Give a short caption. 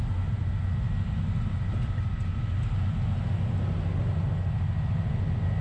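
Diesel engine of a 1943 GE 80-ton diesel-electric switcher locomotive running steadily under way, a loud low drone heard from inside the cab, with a faint steady high whine above it.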